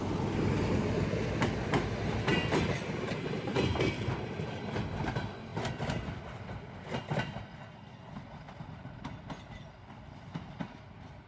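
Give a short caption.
Motor car of a D1 diesel multiple unit working under load up a 16.8‰ grade.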